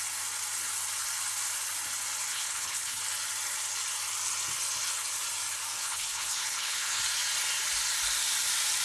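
Thin slices of beef sizzling in hot butter in a stainless steel frying pan: a steady frying hiss that grows a little louder about seven seconds in, as another slice is laid into the pan.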